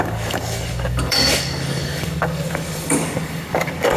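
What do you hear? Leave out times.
Light metallic clinks and knocks from a steel car fender and the gas-cap housing set into it being handled and shifted.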